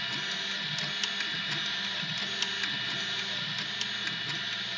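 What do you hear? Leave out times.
Desktop FDM 3D printer at work: its stepper motors buzz in shifting, repeating tones as the print head moves back and forth, over a steady whir from the extruder's cooling fan.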